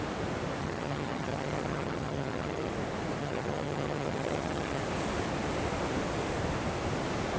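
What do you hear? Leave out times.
Powerful ocean surf breaking over rocks: a steady rushing of white water, with no single wave crash standing out.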